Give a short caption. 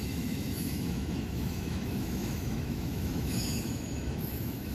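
Freight cars of a Union Pacific manifest train rolling past, a steady low rumble of wheels on rail.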